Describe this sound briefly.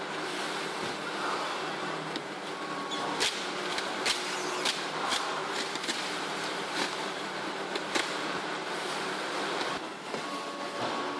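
Machinery of a PS foam food-container production line running with a steady hum and a few steady tones.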